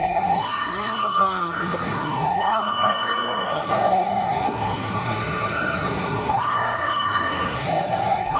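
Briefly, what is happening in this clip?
Fire truck sirens sounding at a fire scene.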